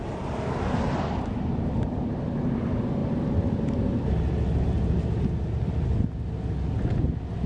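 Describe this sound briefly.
Gusty wind buffeting the microphone over highway traffic.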